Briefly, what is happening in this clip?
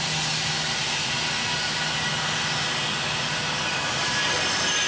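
Learjet 45's twin Honeywell TFE731 turbofan engines at takeoff power as the jet rolls, lifts off and climbs past.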